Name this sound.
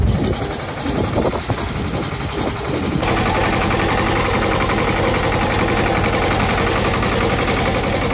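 engine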